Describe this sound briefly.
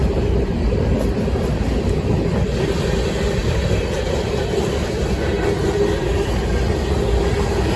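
Freight cars (boxcars, covered hoppers and tank cars) rolling past close by: a steady, loud rumble and clatter of steel wheels on the rails, with a steady ringing tone from the wheels and rails.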